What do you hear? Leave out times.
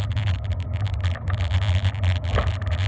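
Bicycle ride heard from a bike-mounted camera: wind rumbling steadily on the microphone, with repeated clicks and knocks as the bike and mount jolt over the road surface.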